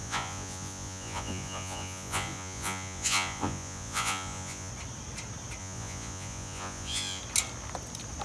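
Scattered light clicks and metallic clinks of a nut driver and small metal parts as acorn nuts are taken off the blower housing of a Kawasaki small engine, at irregular intervals. Crickets chirp steadily in the background.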